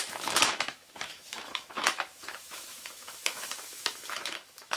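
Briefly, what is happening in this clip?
Plastic bag of sweet rice flour crinkling and rustling irregularly as it is handled and poured over a mixing bowl.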